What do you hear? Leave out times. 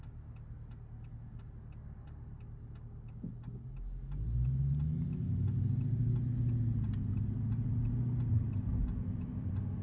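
Car slowing to a stop.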